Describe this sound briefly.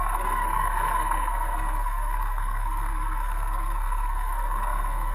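Yamaha R1 inline-four engine with wind rush, the bike slowing.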